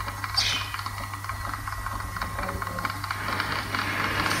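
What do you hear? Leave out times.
Rope hoist lifting a bucket of dug earth out of a well pit: the hoisting gear clicks rapidly and evenly over a low steady hum.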